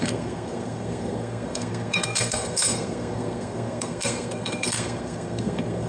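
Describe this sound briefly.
Steel and friction clutch plates of a Turbo 400 (TH400) transmission clinking against each other and the clutch drum as they are set in one by one during clutch pack assembly.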